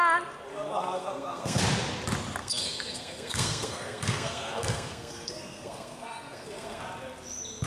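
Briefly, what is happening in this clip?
Indistinct voices of players and onlookers in an indoor sports hall, with a basketball bouncing now and then on the hardwood court.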